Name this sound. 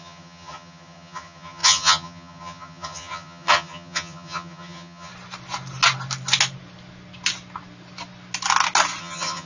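plastic handling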